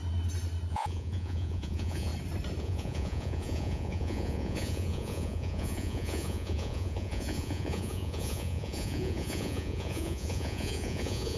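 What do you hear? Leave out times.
Freight train cars (covered hoppers, tank cars, centerbeam flatcars) rolling past close by, wheels clicking steadily over the rail joints.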